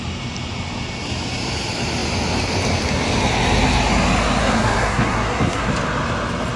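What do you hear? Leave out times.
A vehicle passing by.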